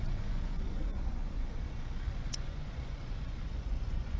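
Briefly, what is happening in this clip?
Motorcycle engine running and wind rumbling on the rider-mounted camera's microphone while riding at a steady pace.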